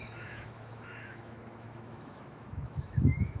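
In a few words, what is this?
bird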